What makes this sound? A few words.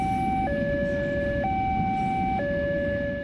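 crossing alarm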